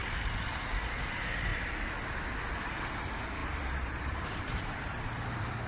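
Road traffic: cars driving past on the street, a steady rumble of engines and tyres.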